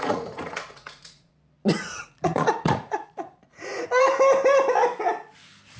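A person coughing, then laughing in a quick run of short bursts about two-thirds of the way through.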